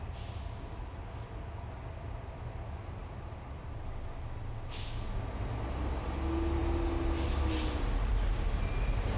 Nova Gorica, Nova Gorica, Slovenija - Train station Nova Gorica Departure to Bohinjska Bistrica
Departure of passenger train at 11:20 from Nova Gorica to Bohinjska Bistrica. Zoom H5 with LOM Uši Pro.